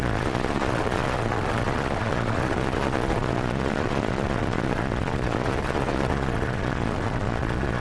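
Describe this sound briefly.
Loud, steady rush of wind with the hum of an FPV plane's electric motor and propeller, picked up by the onboard microphone. The motor's hum changes pitch a couple of times as the throttle changes.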